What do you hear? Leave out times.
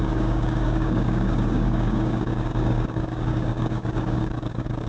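Steady low motor hum, unchanging.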